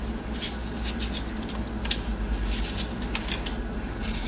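Vegetable peeler scraping the skin off a raw potato in quick, irregular strokes, with one sharper click about two seconds in, over a steady low hum.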